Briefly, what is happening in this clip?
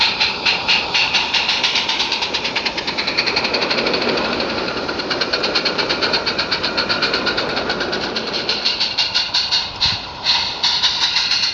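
Live-steam garden-scale locomotive, a Roundhouse Lady Anne, chuffing in a rapid, even rhythm as it runs under steam hauling a train of wagons.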